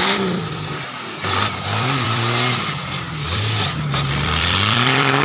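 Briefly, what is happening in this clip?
Off-road 4x4's engine revving up and falling back again and again as it drives over the dirt mounds, growing much louder as it comes close and passes by.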